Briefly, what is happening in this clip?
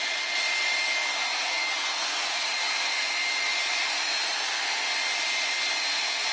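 Handheld hair dryer running steadily: a loud, even rush of air with a constant high motor whine.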